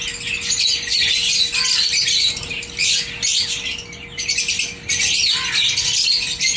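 A flock of budgerigars chattering and chirping, a dense, continuous high twittering.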